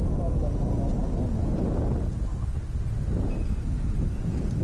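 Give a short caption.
A fighter jet's engine running on the runway.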